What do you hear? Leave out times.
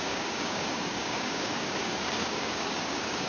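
Steady rush of cascading water.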